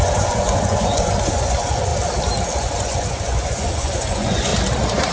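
Wind rumbling on the microphone, low and uneven, with faint crackles from the wood campfire.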